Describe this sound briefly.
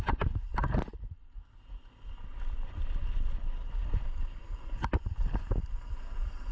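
Mountain bike riding down a dirt trail: a steady rush of wind and tyre rumble on the microphone, with constant clattering and knocking from the bike over rough ground.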